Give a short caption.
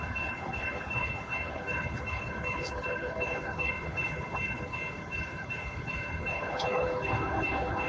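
Railroad grade-crossing warning bell ringing steadily while the crossing gates lower.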